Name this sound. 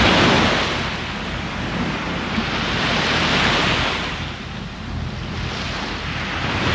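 sea waves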